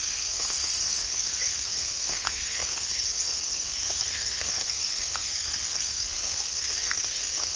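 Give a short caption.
A steady high-pitched chorus of insects singing in the woods, with irregular footsteps crunching along a gravel path.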